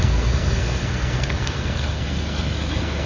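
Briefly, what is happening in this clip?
Beef steak sizzling on a fire-heated stone slab: a steady hiss.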